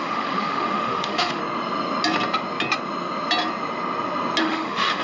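A metal utensil clinking against a pan a handful of times, short sharp knocks spread through the middle and end, over a steady hiss.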